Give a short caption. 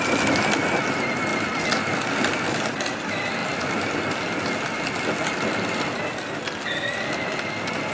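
Battery-powered John Deere Gator children's ride-on toy driving across asphalt: a steady high electric-motor whine over the rolling noise of its plastic wheels on the pavement.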